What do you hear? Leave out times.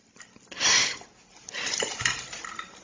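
A fork clinking and scraping on a ceramic plate.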